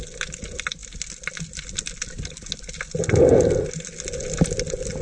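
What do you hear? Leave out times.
Water sloshing and gurgling as picked up by a camera underwater, muffled.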